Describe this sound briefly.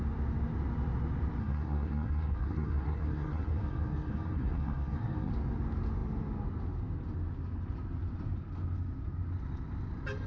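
Heavy truck's diesel engine running as the truck drives off, heard from the cab, its note rising and falling as it pulls away.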